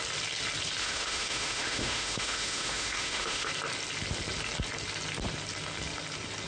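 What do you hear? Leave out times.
Sliced green chillies, curry leaves, mustard seeds and cumin sizzling in hot oil in a clay pot while a wooden spatula stirs them, the tempering stage of a masala. A steady hiss that slowly fades, with a few sharp clicks.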